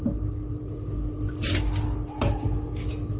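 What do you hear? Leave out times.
Chopsticks stirring rice vermicelli soaking in hot water in a stainless steel bowl: soft wet swishing, with a few sharp clicks of the chopsticks against the bowl.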